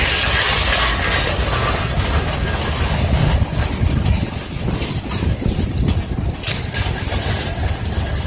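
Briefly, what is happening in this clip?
Heavily loaded wire-shelf plant cart rolling over concrete pavement.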